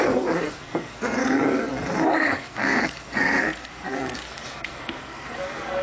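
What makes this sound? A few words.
puppies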